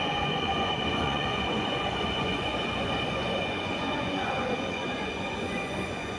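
Dhaka Metro Rail train moving alongside the station platform: a steady high-pitched whine over a broad rumble, slowly fading toward the end.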